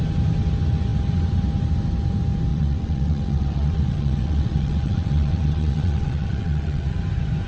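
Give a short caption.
Airliner cabin noise while circling on approach: a steady low rumble of jet engines and rushing air, with a thin steady whine running through it.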